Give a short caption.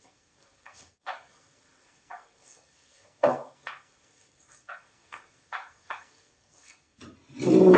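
Light knocks and taps of wooden chairs and a mop handle.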